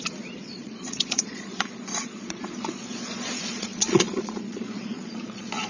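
Wet handling sounds of mud and water: small splashes, squelches and clicks as hands work a freshly caught fish by a bowl and bucket, with a louder splash about four seconds in.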